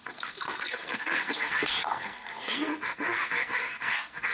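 A person panting with quick, hard breaths from the burn of very hot spicy food. A single knock sounds about two seconds in.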